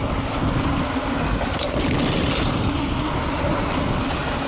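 Mountain bike riding down outdoor steps: a steady rumble with occasional sharp clicks and knocks from the bike jolting over the steps.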